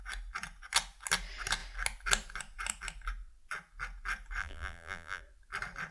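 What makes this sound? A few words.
watchmaking tools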